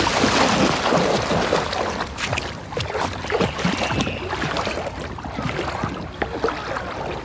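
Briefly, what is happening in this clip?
A child wading through shallow river water, legs sloshing and splashing with each step.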